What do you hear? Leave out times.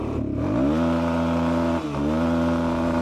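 Suzuki DR-Z400E single-cylinder four-stroke dirt bike engine revving hard through the gears in a rolling burnout, the rear wheel spinning.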